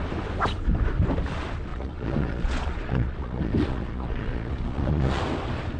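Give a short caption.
A boat under way on open sea: a steady rumble and rush of water, with irregular thumps from the hull meeting waves, and wind buffeting the microphone.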